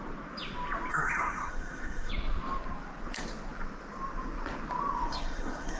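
Wild birds calling: a scatter of short, downward-sweeping chirps. About three seconds in there is a single sharp click, the loudest sound.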